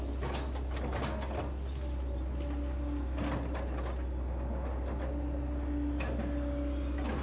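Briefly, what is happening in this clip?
Hitachi Zaxis 110 excavator's diesel engine running steadily under hydraulic load, heard from the cab, with a constant low hum and level tones.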